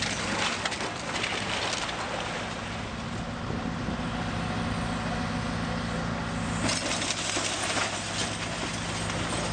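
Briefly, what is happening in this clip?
Long-reach demolition excavator's diesel engine running steadily while its grapple tears into a brick building, with repeated crashes and crunching of falling brick and debris.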